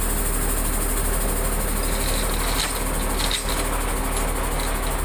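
Diesel engine of heavy machinery running steadily at a constant speed.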